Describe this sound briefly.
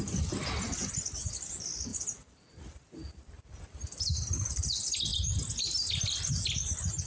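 A flock of small birds chirping together in a dense, high-pitched chorus that breaks off into short silences several times, with a low rumble underneath in places.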